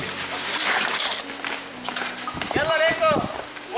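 People's voices outdoors: a short utterance near the start, two brief hissing noises about a second in, then a drawn-out voiced call with a wavering pitch about three seconds in.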